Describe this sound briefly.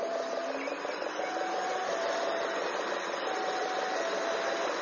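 Car engine and tyre noise heard from inside the cabin while driving through a road tunnel, a steady rushing sound with the engine note rising slowly as the car accelerates.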